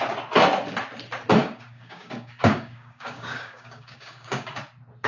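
A string of irregular knocks and clatters from household things being handled and put away, with a cupboard or door knocking shut among them.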